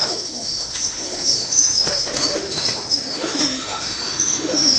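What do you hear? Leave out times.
A flock of domestic pigeons cooing over one another, with wings flapping as a bird takes off and flies. A steady high chirring runs underneath.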